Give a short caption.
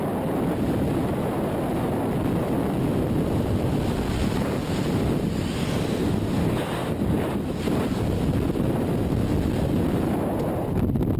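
Freefall wind rushing hard over a helmet camera's microphone.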